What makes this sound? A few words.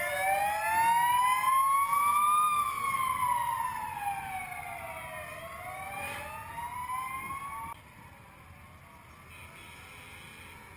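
siren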